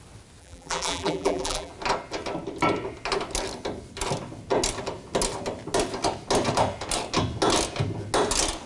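Hand ratchet clicking in quick, irregular runs as the rack's bulkhead mounting bolts are tightened, starting about half a second in and stopping shortly before the end.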